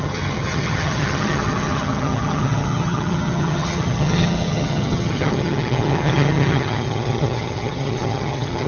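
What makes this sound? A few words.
car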